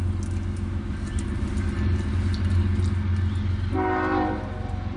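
Diesel freight locomotives rumbling low on their approach, with the air horn blowing for a grade crossing: one short blast about four seconds in, and the next blast starting right at the end.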